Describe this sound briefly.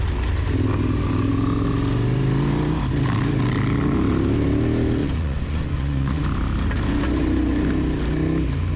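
Large adventure motorcycle engine running continuously, its revs rising and falling repeatedly as the throttle is worked.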